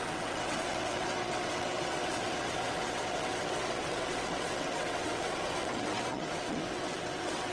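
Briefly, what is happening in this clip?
1995 JCB 217 Series 2 backhoe loader's diesel engine idling steadily.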